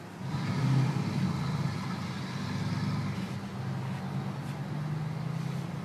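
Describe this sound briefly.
A motor vehicle's engine running.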